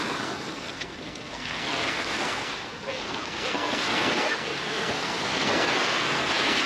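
Small waves washing up and back over a pebble shore: a hiss that swells and fades every second or two.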